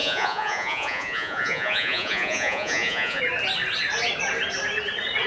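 Caged white-rumped shamas singing together: a dense, continuous tangle of rapid whistles and chirps.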